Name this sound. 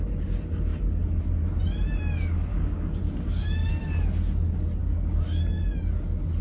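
cat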